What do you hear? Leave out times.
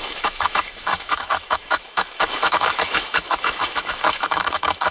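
Snow crunching and scraping close to the microphone as a skier moves through it.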